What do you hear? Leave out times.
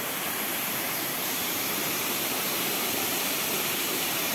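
Waterfall: a loud, steady rush of falling water.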